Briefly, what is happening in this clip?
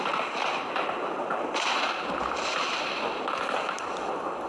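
Aerial fireworks display.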